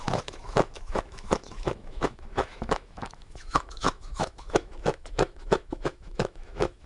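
Close-miked crunching of a mouthful of shaved ice dusted with matcha powder being chewed, a quick, steady run of crisp crunches at about four or five a second.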